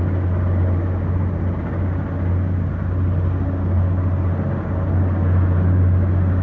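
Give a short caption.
Helicopter hovering: a steady low drone of rotor and engine, muffled through window glass.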